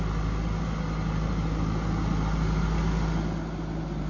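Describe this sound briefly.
JCB backhoe loader's diesel engine running steadily as the machine works its front loader bucket in soil.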